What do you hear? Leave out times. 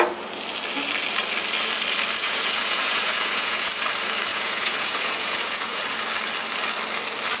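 Chopped onion, garlic and green chilli frying gently in oil in a nonstick pan, with a scattering of sharp knocks and taps.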